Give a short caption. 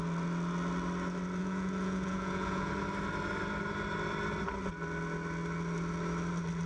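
Locost race car's engine at full throttle, heard from its open cockpit, the revs climbing slowly along a straight.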